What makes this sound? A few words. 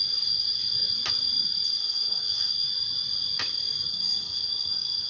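hoe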